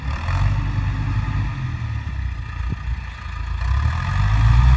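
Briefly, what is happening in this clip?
John Deere 310E backhoe's diesel engine running under load, its revs rising and falling as it works.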